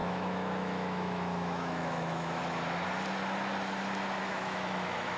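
Modified pulling tractor's engine running flat out under load, dragging the weight sled, with a steady high-revving note that holds nearly the same pitch throughout.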